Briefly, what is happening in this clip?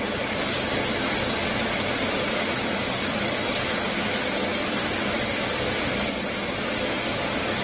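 CNC vertical milling machine cutting a brake caliper bracket under flood coolant: the spindle and cutter give a loud, steady high whine over an even hiss.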